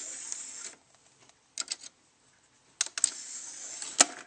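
Motorised disc tray of a hearse-shaped novelty CD player whirring as it slides, in two stretches, with sharp clicks between them and a loud click near the end.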